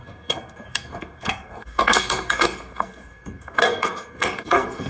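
Irregular small clicks and knocks in short clusters: the plastic air box being fitted back over the carburetor on a small generator engine, with its fasteners being done up by hand.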